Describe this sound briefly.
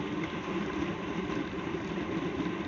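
Steady vehicle noise that runs on without a break or change.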